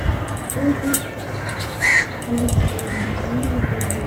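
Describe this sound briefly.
A crow cawing a few times in short harsh calls.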